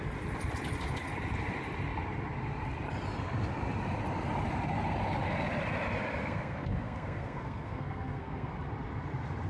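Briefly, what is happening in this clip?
Road traffic passing along a street: a steady rush of vehicle noise that swells and fades as each one goes by, with a few short knocks.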